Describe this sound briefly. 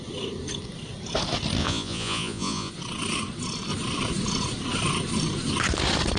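A domestic cat purring softly and steadily while being stroked.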